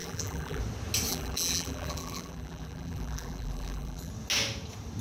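Metal spoon scraping and clinking against a stainless steel kadhai while scooping out ghee-fried dry fruits, a few sharp clinks, the loudest about a second and a half and four and a half seconds in.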